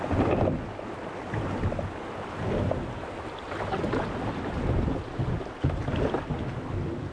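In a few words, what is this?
kayak paddle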